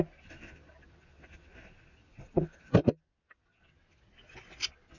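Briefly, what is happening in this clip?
Shallow brook water heard from a camera held underwater.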